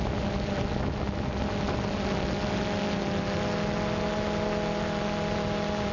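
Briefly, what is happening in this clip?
Motors and propellers of a camera drone humming steadily, with several close tones drifting slightly up and down in pitch.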